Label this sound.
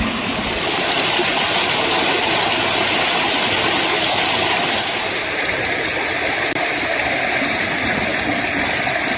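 stream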